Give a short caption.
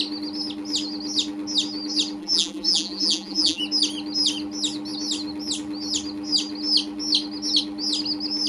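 Baby chicks and a duckling peeping: short, high-pitched, falling peeps.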